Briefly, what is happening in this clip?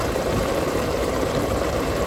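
Sauce simmering in a steel pot on the stove, a steady bubbling sizzle.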